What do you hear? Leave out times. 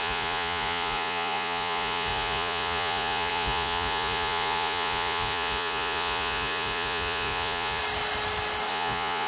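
A CNC trim router runs steadily while it cuts a circle through plywood, and a shop-vacuum nozzle held at the cut sucks up the chips. Together they make an even hiss with a steady whine.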